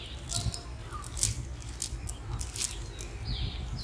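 Nylon cast net rustling in many short, crisp crackles as its mesh and lines are gathered and arranged in the hands. Birds chirp briefly in the background.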